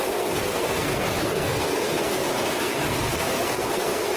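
Torrential rain pouring down in a violent windstorm, a steady loud rush of rain and wind.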